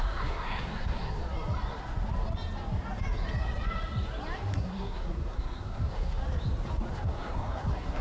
We are at a parking lodge between two different schools. We use a "ZoomH1" microphone.